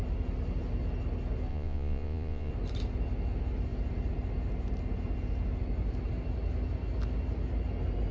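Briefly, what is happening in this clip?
Diesel locomotive rumbling low.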